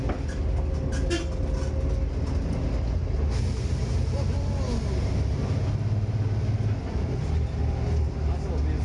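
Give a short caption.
Volvo B7TL double-decker bus on the move, heard from inside: its diesel engine runs under load with a steady low drone, and the interior fittings rattle and click.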